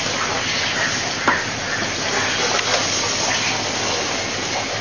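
Water running and splashing with a steady hiss, as water is poured over a wet baby elephant. A single sharp knock comes about one and a half seconds in.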